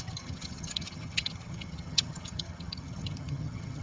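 Hornet chewing into a cicada's body: faint, irregular small clicks and crackles over a low steady rumble.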